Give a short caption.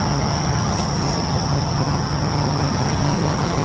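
Evening insects, crickets, chirring in a steady high-pitched drone, over a low steady hum.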